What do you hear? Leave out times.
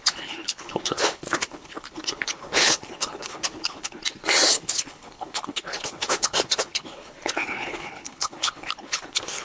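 Close-miked eating sounds: chewing.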